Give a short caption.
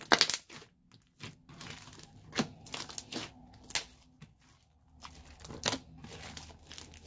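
Blue crunchy slime full of small foam beads being squeezed and pressed by hand, giving a run of sharp crackles and pops.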